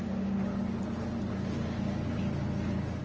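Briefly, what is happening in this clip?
Narrowboat's diesel engine running steadily at cruising speed.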